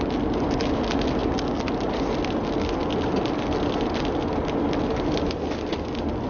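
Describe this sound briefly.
Rain pattering on a car's roof and windscreen, heard from inside the cabin as a steady crackle of drops over a low rumble.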